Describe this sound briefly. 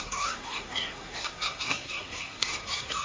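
Juvenile grey butcherbird begging from an adult.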